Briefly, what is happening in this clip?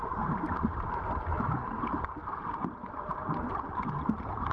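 Muffled underwater sound picked up by a submerged camera: steady water noise with gurgling and uneven low rumbling, and a few faint sharp clicks.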